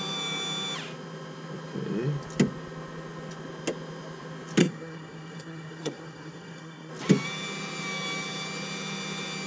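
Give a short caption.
Electric actuator motor of a Diamond DA42's variable elevator stop whining steadily while it is tested.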